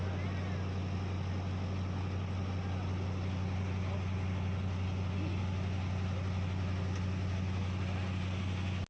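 Steady, loud drone of the engine of the boat the camera rides on, under way, with water rushing along the hull. It cuts off suddenly near the end.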